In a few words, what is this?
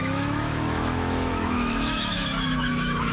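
car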